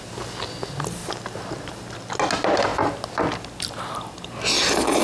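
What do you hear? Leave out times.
A person eating japchae glass noodles close to the microphone: chewing with small mouth clicks.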